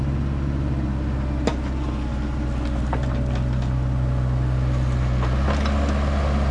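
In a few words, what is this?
excavator engine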